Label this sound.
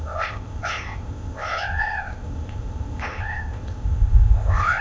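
cat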